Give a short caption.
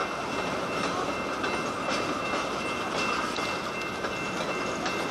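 Freight train cars rolling past at steady speed: a continuous rumble of steel wheels on rail, with frequent clicks as wheels cross rail joints and a few faint, steady high-pitched tones running through.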